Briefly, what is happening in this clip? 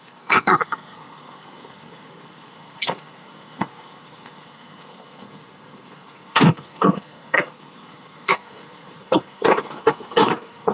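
Kitchen clatter.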